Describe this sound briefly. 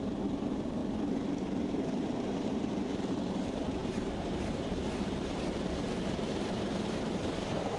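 Automatic car wash heard from inside the car's cabin: a steady low rush of rotating wash brushes and water spray against the bodywork.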